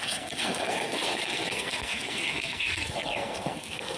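An elephant dragging a log through wet mud, with scraping and squelching and a scatter of sharp clicks and knocks, the strongest about half a second in and about two seconds in.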